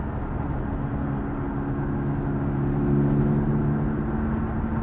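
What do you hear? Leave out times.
Classic Mini's engine and road noise heard from inside the cabin while cruising.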